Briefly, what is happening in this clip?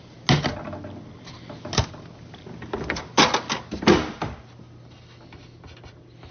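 A few sharp clicks and knocks from handling a plastic cup and the lid of a kitchen trash can.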